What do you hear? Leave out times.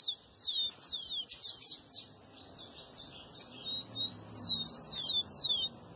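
Rufous-collared sparrow (tico-tico) singing in repeated bouts of quick, downward-sliding high whistles, about six bouts with short pauses between, over a faint steady high tone.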